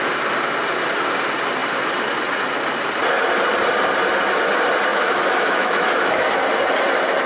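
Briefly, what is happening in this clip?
John Deere 6105R tractor's four-cylinder diesel engine idling steadily.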